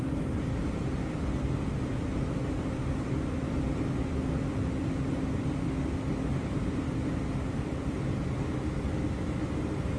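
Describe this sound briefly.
Running noise of an EG2Tv Ivolga electric train heard from inside the carriage: a steady rumble of the wheels on the track with a steady low hum.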